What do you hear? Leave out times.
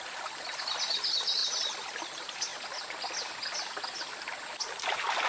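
Shallow rocky stream trickling steadily, with scattered splashes of bare feet wading through the water.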